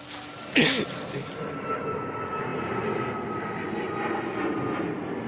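Airplane passing overhead: a steady drone with a faint whine that slowly falls in pitch. It follows a brief loud burst of sound just over half a second in.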